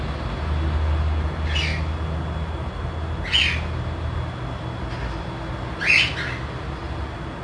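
A bird giving three short, high chirps a couple of seconds apart, the last a quick double note, over a steady low hum.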